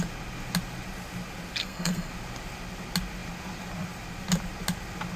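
Computer mouse clicking several times at irregular intervals over a low steady hum.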